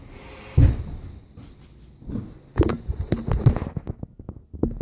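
Handling noise from the camera being picked up off a wooden table: a dull thump about a second in, then a string of knocks and clicks from about three seconds on.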